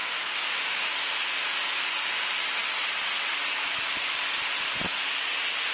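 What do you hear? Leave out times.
Steady cockpit noise of a single-engine Cessna in cruise, picked up through the headset intercom: an even hiss with a faint engine hum underneath.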